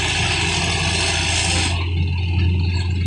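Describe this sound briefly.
Diesel engines of a loaded palm-fruit truck and an excavator running together in a steady low drone as they work through deep mud.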